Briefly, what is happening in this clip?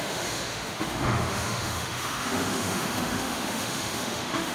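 Pipe longitudinal seam welding machine and workshop machinery running.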